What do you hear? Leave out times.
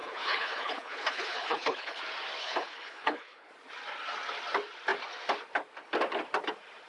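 Car assembly-line factory noise: a steady din with frequent sharp knocks and clatter from parts being fitted.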